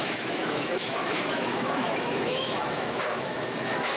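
Restaurant dining-room noise: a loud, steady hiss with faint voices and a few light clinks of dishes.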